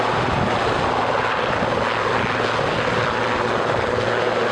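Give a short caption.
Rescue helicopter's rotors and engines running steadily as it descends to land on the highway.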